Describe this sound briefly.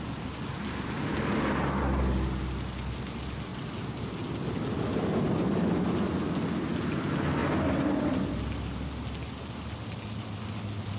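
Heavy rain falling steadily.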